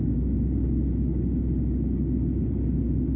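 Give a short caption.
Steady roar of airflow and jet engines inside the cabin of a Boeing 737-900 on its descent to land.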